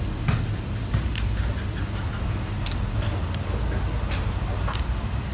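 Small, irregular snaps and ticks as hot basil leaves are plucked from their stems by hand, over a steady low hum.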